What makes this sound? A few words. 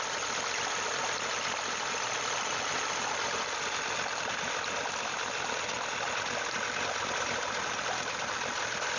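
outboard motor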